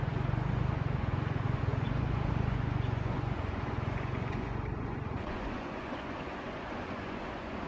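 Steady rushing of a flowing river, with a low rumble in the first half that drops away about five seconds in.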